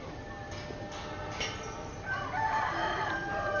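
A rooster crowing once, a single long call of nearly two seconds that starts a little past the middle, over a faint steady background.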